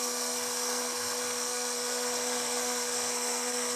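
Small electric blade grinder (spice/coffee-grinder type) running at full speed as it grinds toasted seeds and nuts, a steady high-pitched whine over a low hum. It cuts off abruptly at the very end, leaving the batch only coarsely crushed.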